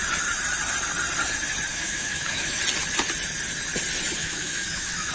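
Steady chorus of night insects: a high continuous trill over a lower, evenly pulsing trill, with a couple of faint clicks.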